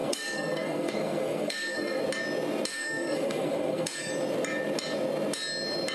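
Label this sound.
hammer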